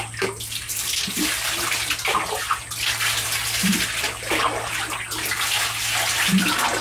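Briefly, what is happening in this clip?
Water splashing and sloshing in a bucket-bath basin as it is scooped and worked by hand, with a few dull knocks.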